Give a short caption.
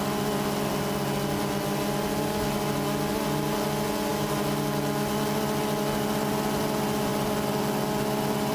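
DJI Phantom 2 quadcopter's motors and propellers whirring steadily in flight, heard from the GoPro camera mounted on the drone. The pitch wavers slightly later on as the motors change speed.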